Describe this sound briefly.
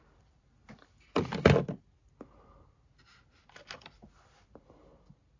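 Knocks and clicks of makeup items being handled and set down on a table close to the microphone.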